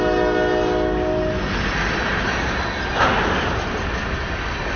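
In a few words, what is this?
freight train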